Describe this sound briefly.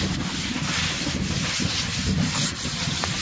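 Paper towel rubbing oil across a steel griddle top, a steady wiping swish. The oil is being wiped on in a thin coat, as in seasoning.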